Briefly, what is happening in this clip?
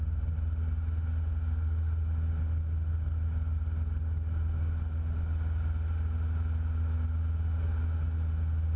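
Cessna 172N's Lycoming O-320 four-cylinder engine and two-blade propeller running at steady power, a loud, even drone with no change in pitch.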